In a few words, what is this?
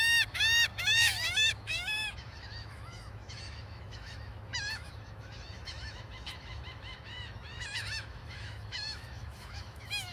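gull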